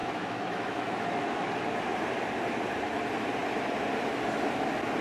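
Noisy car wash machinery running: a steady, even rushing noise that does not let up, with a faint steady hum in it.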